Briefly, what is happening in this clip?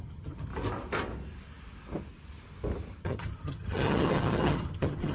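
Scrap metal being handled and loaded: a run of separate knocks and clanks.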